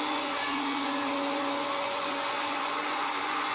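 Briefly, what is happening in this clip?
A handheld fixed-base electric router running steadily at full speed while it bores a marble hole in a wooden board.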